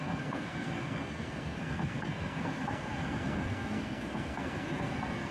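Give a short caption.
A Dutch NS electric double-deck passenger train passes over a level crossing.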